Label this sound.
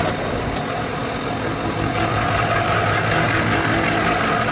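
milling machine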